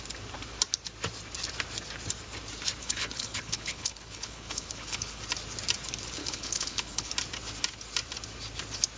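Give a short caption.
3D-printed plastic frame parts being handled and fitted together on a cutting mat: scattered light clicks and taps of hard plastic, with a few sharper knocks.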